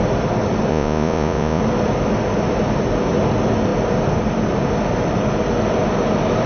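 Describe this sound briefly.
Steady road and engine noise inside a Honda Odyssey's cabin as it cruises at an even speed through a road tunnel, tyre roar echoing off the tunnel walls, with a faint steady hum under it.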